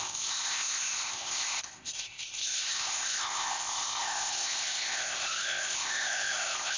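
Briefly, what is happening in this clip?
Dremel rotary tool with a small cut-off wheel cutting a plastic panel, run at low revs so it cuts rather than melts the plastic. It runs in spells broken by short pauses, its whine rising and falling in pitch.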